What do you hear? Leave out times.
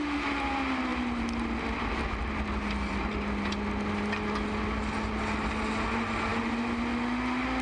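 INEX Legends race car's Yamaha four-cylinder motorcycle engine at racing speed, heard from on board: the pitch climbs slowly along each straight.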